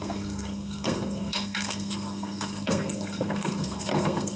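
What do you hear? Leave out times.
Scattered small clicks and scrapes of a coaxial antenna cable plug being pushed and screwed onto a set-top box's antenna socket, over a steady low hum.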